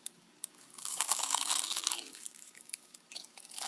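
Crispy fried chicken leg crunching as it is bitten into: a loud, crunchy burst about a second in that lasts about a second, then chewing, with another crunch near the end.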